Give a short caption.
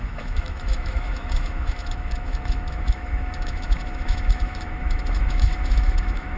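Steady wind rush and low rumble on a bicycle-mounted camera's microphone while riding at speed behind a car, with road and traffic noise.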